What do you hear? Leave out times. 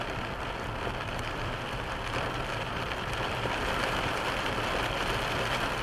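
A car driving slowly in heavy rain, heard from inside the cabin: a steady hiss of rain on the glass and body and tyres on the wet road, over a low engine hum.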